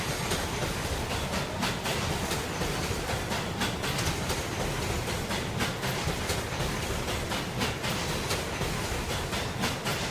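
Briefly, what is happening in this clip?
New York City Subway Q train running past on the platform track.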